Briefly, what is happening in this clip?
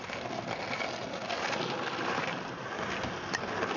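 Skateboard wheels rolling over asphalt, a steady rough rumble throughout, broken by a few sharp knocks.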